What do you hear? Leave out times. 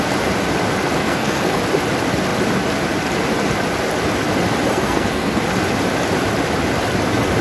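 Rushing water of a rocky stream running over rapids, a steady wash of noise.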